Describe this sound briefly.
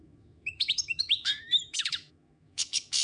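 Bird chirping in quick, high-pitched twittering runs that come in several bursts with short silent gaps between them.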